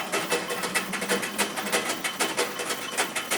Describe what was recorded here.
Ambiente junto a la verja de una granja. Además de los sonidos ocasionales de los animales, destacan los ritmos producidos por un motor.